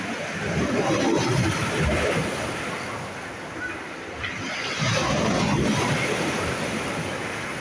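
Small sea waves breaking and washing up over a pebble beach. The surf swells twice, about a second in and again about five seconds in.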